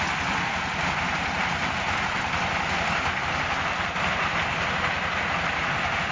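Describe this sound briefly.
A diesel-driven mobile corn sheller runs steadily under load. The engine's drone sits under a dense clatter and rush as cobs are threshed and shelled kernels spill out.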